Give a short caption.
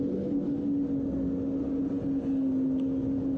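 A 2005 Yamaha VX110 WaveRunner's four-stroke engine running hard at a steady pitch.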